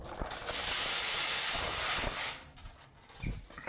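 Steel mesh trailer ramp gate being lifted on its chains: a loud rattling, scraping metal noise lasting about two and a half seconds, then a single thump about three and a half seconds in.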